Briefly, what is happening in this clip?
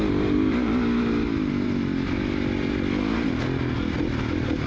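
Small motocross bike engine ridden hard, its revs rising and falling continuously through the gears and turns.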